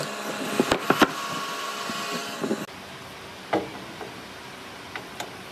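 Hand chisel working a mortise in a solid wood block: a quick run of sharp clicks and cracks as wood is pared and chips break away, over a steady machine hum. About two and a half seconds in, this gives way abruptly to a quieter steady hum with a few light knocks.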